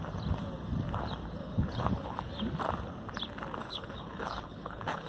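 Footsteps crunching on gravel at a steady walking pace.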